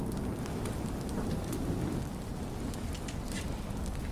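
Paper burning in the hand with a light, irregular crackle over a steady low rumble.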